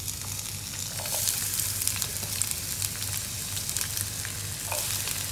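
Sliced onions sizzling as they fry in hot coconut oil in a nonstick pan: a steady hiss with many small crackles.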